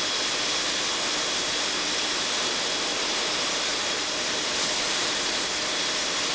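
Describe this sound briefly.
Large MAN B&W L35MC Mark 6 two-stroke marine diesel engine running steadily on the factory test bed: a loud, even machine noise with a steady high whine above it.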